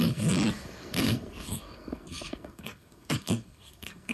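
Persian cat grooming herself close up: wet licking and nibbling at her fur in short, irregular clicks, heaviest in the first second and again in a quick cluster near the end.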